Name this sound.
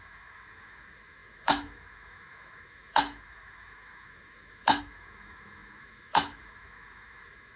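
metronome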